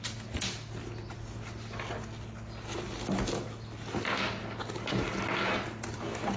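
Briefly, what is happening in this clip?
Ballistic nylon tote bag being handled: its fabric rustles and scrapes in irregular bursts, with a few sharp clicks.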